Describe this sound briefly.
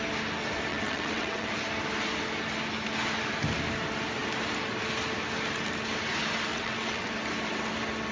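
Automatic horizontal cardboard baler and its feed conveyor running.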